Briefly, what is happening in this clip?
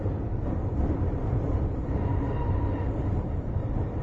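Inside a first-generation MTR M-Train carriage on the underground Island Line, running between stations: a steady, heavy rumble of wheels and running gear.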